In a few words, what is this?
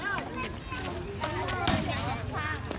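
volleyball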